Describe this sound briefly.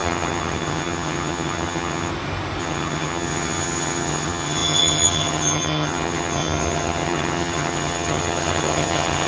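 London Underground Central Line 1992 Stock train standing at a platform with its doors open, its equipment giving a steady low hum.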